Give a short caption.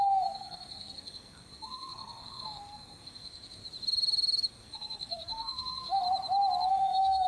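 Spooky haunted-house ambience of owl hoots, held and wavering, over a steady high trill like crickets.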